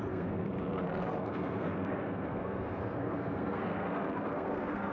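Loud, steady jet noise from a formation of six Sukhoi Su-35S fighters flying overhead, their twin turbofan engines running without letting up.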